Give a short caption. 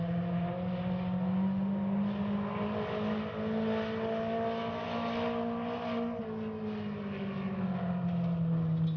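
A dirt-track race car's engine running hard on a qualifying lap, its note climbing and falling slowly as it goes around the oval.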